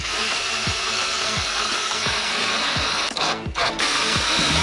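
Cordless drill driving a long screw into a plywood block, running steadily for about three seconds, stopping briefly, then running again near the end.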